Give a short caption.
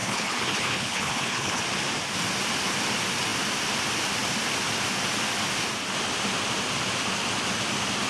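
A rocky stream cascading in small falls.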